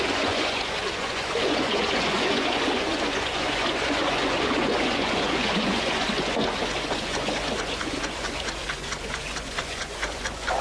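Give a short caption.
A steady rush of flowing water.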